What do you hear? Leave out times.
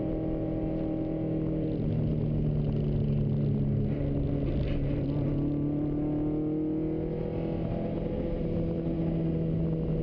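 Toyota AE86's engine heard from inside the cabin while driven hard on track, its pitch rising and falling through the corners, with a few sudden pitch steps as it shifts or lifts.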